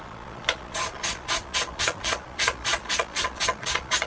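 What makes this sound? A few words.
ratchet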